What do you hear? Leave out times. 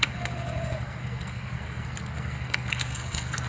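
A bird calling in pairs of short, low, slightly falling notes.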